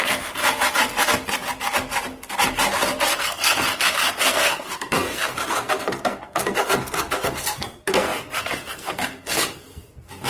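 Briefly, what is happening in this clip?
Hand scraper scraping old whitewash and plaster off a wall in quick, repeated rasping strokes, with a couple of short pauses.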